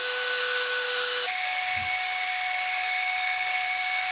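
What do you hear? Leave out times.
Dremel rotary tool with a cutting bit grinding down the rubber end cap of a wading staff, shaving the rounded rubber flat.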